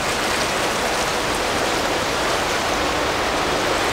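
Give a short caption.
Steady rushing hiss of the Vardar River's water flowing past the stone embankment, an even noise with no distinct events.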